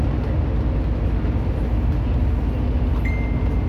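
Steady low rumble of engine and tyre noise inside the cabin of a vehicle cruising on an expressway. A thin, steady high tone comes in about three seconds in and holds for just over a second.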